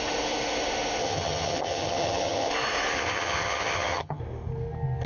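Electric drill running steadily, boring a hole through a wooden bench slat, for about four seconds, then cutting off suddenly. A single sharp knock follows shortly after.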